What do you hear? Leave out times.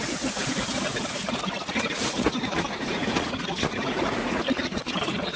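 Steady kitchen background hiss and hum, with scattered clicks and knocks.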